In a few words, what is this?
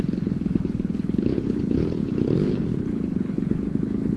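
model airplane engine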